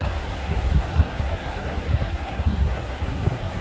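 Steady rush of water from shallow river rapids, with wind gusting on the microphone in low rumbles that come and go. The sound drops out for an instant just after the start.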